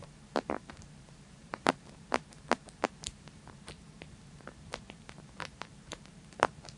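Metal push button of a Vosteed Rook flashlight being pressed and wiggled: a series of sharp, irregular clicks, about two a second, with a scratchy sound. The button wobbles too much in its housing.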